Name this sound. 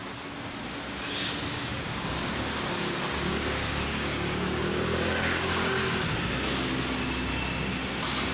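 cat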